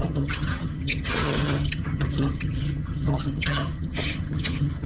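Crickets chirping steadily in the background, with scattered small clicks and rustles of someone eating rice by hand from a plate.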